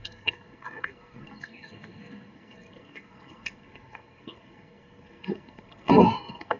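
Close-up mukbang eating sounds of people eating rice and egg curry by hand: soft chewing, small wet mouth clicks and fingers working rice on banana-leaf plates, with two louder short mouth noises near the end.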